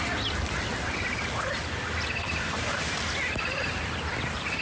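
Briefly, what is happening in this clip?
A faint chorus of frogs croaking from the lakeside reeds: many short pulsed calls that overlap and repeat throughout.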